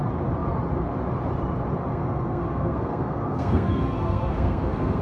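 Odakyu commuter train running into an underground station, heard from inside the car: a steady rumble of wheels and running gear. A brighter hiss joins about two-thirds of the way through.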